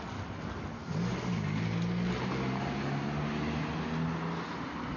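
A motor vehicle engine running, a steady low hum that comes in about a second in and slowly fades.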